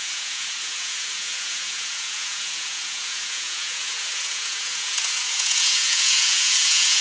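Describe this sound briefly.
TOMIX N-gauge Odakyu 4000 series model train running over a plastic truss bridge, its wheels and motor making a hissing whir.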